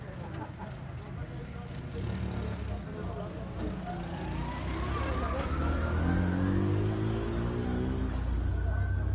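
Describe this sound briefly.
A motor vehicle passes close by in a busy street.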